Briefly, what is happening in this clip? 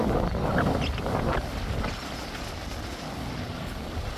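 Large motor yacht passing at speed, a steady low engine drone under gusts of wind buffeting the microphone.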